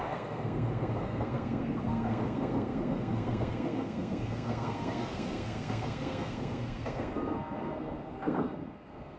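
Kintetsu 80000 series Hinotori limited express passing through a station at speed without stopping: a loud, sustained rush of wheels on rail and running gear that drops away about eight and a half seconds in as the last car goes by.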